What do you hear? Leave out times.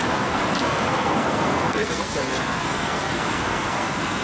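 Steady noise of road traffic from a city street.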